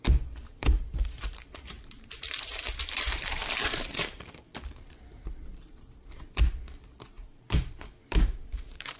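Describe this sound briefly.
Prizm basketball card pack wrappers being torn open and crinkled, in three longer stretches, with scattered sharp taps and clicks from cards being handled on a table.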